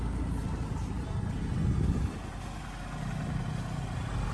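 A motor vehicle's engine running steadily close by, with a low rumble, swelling briefly about two seconds in.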